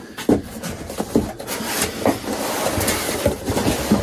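Cardboard mailer boxes being handled and opened: a few sharp snaps and knocks, the loudest about half a second in, with faint scraping of cardboard between them as the tucked lids are pulled free.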